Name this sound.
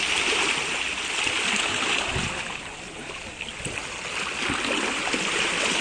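waves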